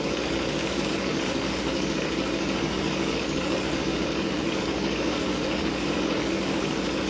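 Bench grinder's steel wire wheel running with a steel square tube held against it: a steady hiss of wire bristles scrubbing oxide off the metal, over the motor's hum. It gets a little louder about a third of half a second in and then holds steady.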